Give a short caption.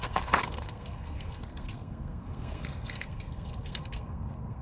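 Handling of a landed bullseye snakehead on grass with metal fish lip grippers: scattered clicks, taps and rustles as the gripper jaws close on the fish and it thrashes, over a steady low rumble.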